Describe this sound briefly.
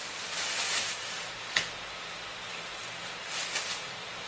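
Thin plastic bag crinkling faintly as a kitten moves inside it, in a few short bursts.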